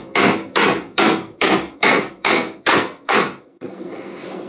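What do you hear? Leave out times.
Hammer blows on the wooden slats of a pallet, each a sharp wooden knock.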